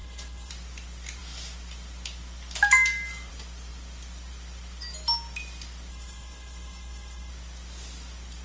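Computer message-notification chime: a short cluster of bright ringing tones about two and a half seconds in, then a second, shorter chime a couple of seconds later.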